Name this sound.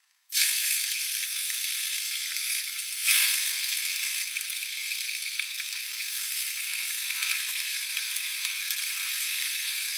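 hiss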